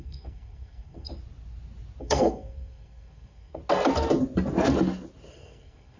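Sewing machine stitching in short starts and stops: a brief run about two seconds in, then about a second of stitching near the middle, with quiet between. It is running a second pass of stitching over a line in fabric laid on soluble film.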